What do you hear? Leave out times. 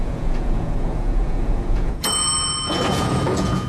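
A low steady hum.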